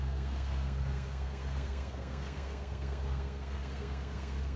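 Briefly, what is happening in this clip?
A small motorboat's engine running steadily at low cruising speed, a constant low drone, with water washing along the hull and wind on the microphone.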